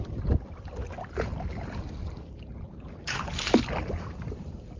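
Wind buffeting the microphone over open sea water, with a brief splash about three and a half seconds in as a squid is hauled to the surface on a hand line.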